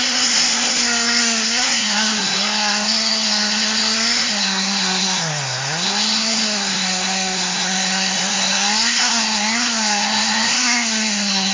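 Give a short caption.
Two-stroke petrol chainsaw running at full throttle while cutting into a thick tree trunk, its engine note dipping again and again as the chain bogs under load in the wood.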